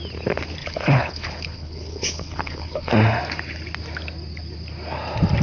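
Steady high-pitched chirring of crickets or other insects, with short bursts of rustling and splashing as a hooked fish is handled in shallow water among grass, three times, the loudest near the end.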